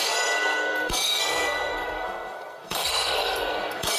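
Beretta M9 9mm pistol fired four times at an uneven pace, each shot followed by the long ringing of hit steel silhouette targets.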